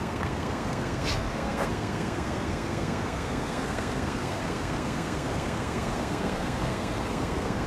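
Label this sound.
rushing water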